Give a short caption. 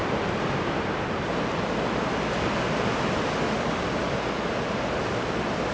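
Ocean surf breaking and washing onto a sandy beach: a steady, even rush of waves.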